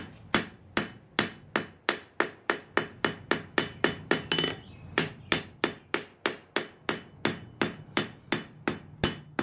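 Hand hammer striking a red-hot steel knife blade on a steel anvil, a steady run of blows about two to three a second.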